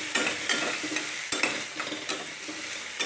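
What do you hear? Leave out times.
Chopped onion sizzling as it fries in hot oil in a stainless steel pan.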